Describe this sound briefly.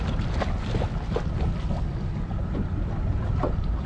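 Wind buffeting the microphone in a steady low rumble, with scattered short clicks and knocks from the small aluminium boat and the tackle as a fish is fought on a rod.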